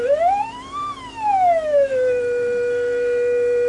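EICO audio tone generator putting out a sine-wave tone, steady at first, then swept smoothly up by more than an octave and back down within about two seconds, then held steady again until it cuts off suddenly at the end.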